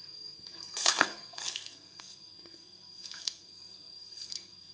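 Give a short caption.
Water from a garden hose trickling into a shallow plastic paddling pool, with irregular splashes and drips as a young mink paddles and drinks in the stream.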